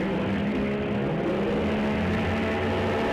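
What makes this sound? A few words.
outboard engine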